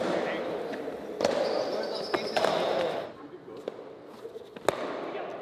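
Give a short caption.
Onewheel boards knocking and slapping on a concrete floor as riders land and bail on tricks.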